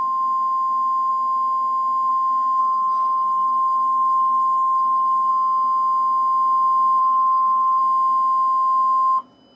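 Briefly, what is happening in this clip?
Emergency Alert System tornado-warning tones.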